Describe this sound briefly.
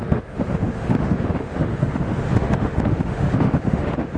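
Wind buffeting the microphone on a moving ship's open stern deck: a loud, ragged rush that swells and drops in quick gusts, with the churning wake below it.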